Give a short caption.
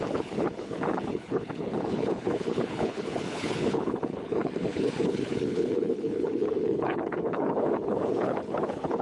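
Strong wind buffeting the microphone with a heavy low rumble, over choppy waves washing in against a shore piled with driftwood logs.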